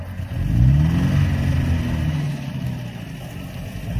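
Off-road 4x4's engine revving up sharply about a second in, then the revs falling away slowly.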